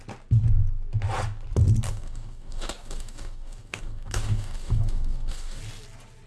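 Plastic wrapping on a trading-card hobby box crinkling and tearing as the box is handled. A few dull thuds, loudest in the first two seconds, come from boxes knocking on the table.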